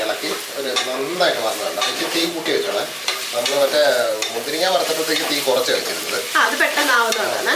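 Sliced onions sizzling as they fry in hot oil in an aluminium pressure cooker, while a wooden spatula stirs and scrapes them around the pot without a break.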